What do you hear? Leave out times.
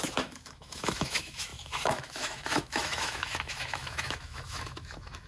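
Cardboard mailer envelope being torn open by hand: irregular tearing and rustling of stiff paper.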